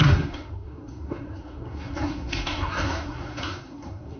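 Live crabs being handled: a hard knock just after the start, then softer scraping and rattling of shells against the sink and bucket as a crab is picked up.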